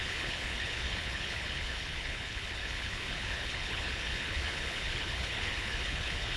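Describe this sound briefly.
Mountain stream rushing steadily: a constant hiss of flowing water with a low rumble underneath.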